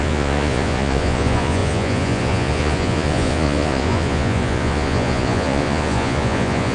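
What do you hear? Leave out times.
Bus engines running steadily as coaches pull slowly into a boarding shelter close by, with the voices of a waiting crowd mixed in.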